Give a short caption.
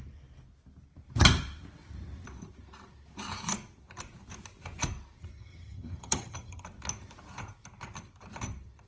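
Irregular metal clicks, knocks and rubbing as a brass central heating filter and its compression fittings are handled and fitted onto copper pipe.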